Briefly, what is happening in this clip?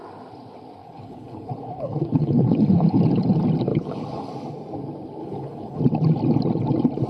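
A scuba diver breathing through a regulator underwater. Each breath is a short hiss of inhalation.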